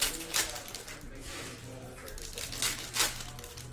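Foil trading-card pack wrapper of a Panini Prizm football pack being torn open and crinkled, in several sharp rustles, the loudest just after the start and about three seconds in.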